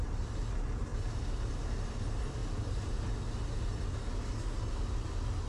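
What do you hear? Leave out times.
Heavy farm machinery running with a steady low engine rumble and a rattling, clattering haze over it.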